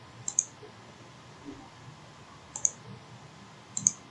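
Computer mouse clicks: four short, sharp double ticks, spread over a few seconds against a near-silent room.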